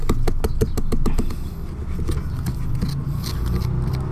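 Small carving knife sawing and scraping through pumpkin rind: a quick run of clicking strokes, several a second, for the first second and a half, then slower, sparser ones.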